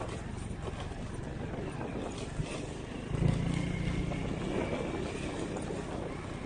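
Honda Win 100 motorcycle engine running as it is ridden over rough dirt. The throttle opens up again a little before three and a half seconds in. There is a short knock about two and a half seconds in.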